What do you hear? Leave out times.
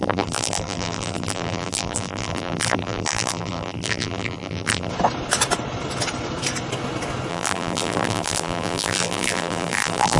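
Eggs being cracked one after another on the rim of a glass baking dish, with the shells clattering onto a pile: sharp clicks and taps at irregular intervals.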